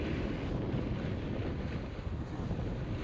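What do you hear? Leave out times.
Wind rushing over the microphone of a camera worn by a snowboarder riding downhill, mixed with the hiss of the snowboard sliding over the snow.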